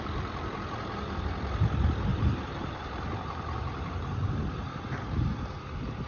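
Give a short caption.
Truck engine idling steadily.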